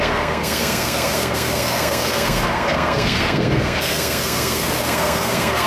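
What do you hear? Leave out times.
Airless paint sprayer spraying pre-catalyzed lacquer: the gun hisses in stretches that start and stop as the trigger is pulled and released, over a steady hum.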